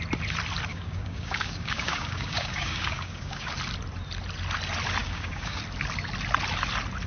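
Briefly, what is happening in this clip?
Irregular water splashing and sloshing at the pond's edge, over a steady low rumble of wind on the microphone.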